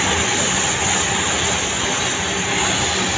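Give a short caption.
Compressed air hissing steadily through a gravity-feed paint spray gun as paint is sprayed, over a steady low hum.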